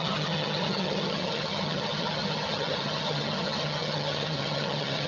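Water pouring over a small concrete weir in a canal, a steady rushing, with a low engine hum that is strongest in the first few seconds and fades toward the end.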